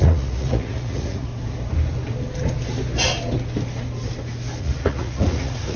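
Meitetsu electric train standing at the platform, its equipment giving a steady low hum, with scattered light knocks and a brief hiss about two and a half seconds in.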